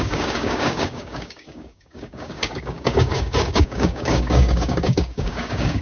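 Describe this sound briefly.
Packing void fill rustling and crinkling as hands press it down inside a cardboard box.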